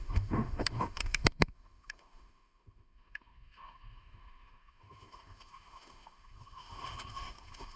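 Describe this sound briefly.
Shallow seawater sloshing and gurgling around a camera held at the surface, with scattered small splashes and a low rumble of water against the microphone.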